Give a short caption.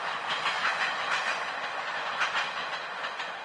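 Mooka Railway's C12 66 steam tank locomotive with 50-series coaches passing by, its wheels clacking over the rail joints in a quick, steady rhythm.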